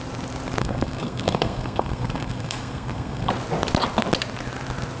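Plastic water bottle crinkling and clicking as it is handled and drunk from close to a clip-on microphone, with the sharpest knocks about four seconds in as it is set down. A steady low hum runs underneath.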